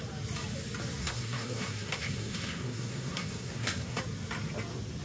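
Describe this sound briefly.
Sliced steak, onions and peppers sizzling on a steel flat-top griddle while two metal spatulas chop and scrape through them, with frequent irregular clicks of the blades striking the steel, over a steady low hum.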